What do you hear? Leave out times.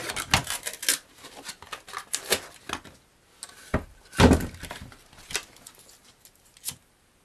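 Irregular knocks, clatters and rustles of things being handled, coming in bursts.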